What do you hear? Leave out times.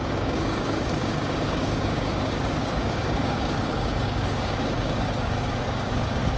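Scania P360 truck's diesel engine running steadily, driving the hydraulic tipper as the dump body is raised.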